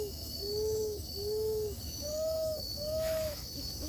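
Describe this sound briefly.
Owl hoots.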